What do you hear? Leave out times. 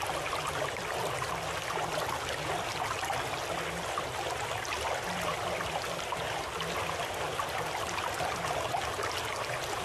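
Flowing water, steady and unbroken, with a fine trickling texture.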